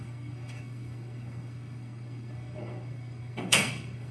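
Steady low hum with one sharp knock about three and a half seconds in, as a person climbs onto an indoor cycling bike; a fainter knock comes just before it.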